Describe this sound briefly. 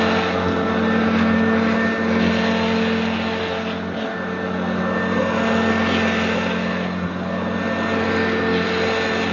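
1980s Electrolux Z1030 Lite Special upright vacuum cleaner, with its 270-watt dirty-fan motor, running while pushed back and forth over carpet, rising and falling in loudness with each stroke. It runs a little squeaky and rough, which the owner thinks probably calls for oiling the motor bearings.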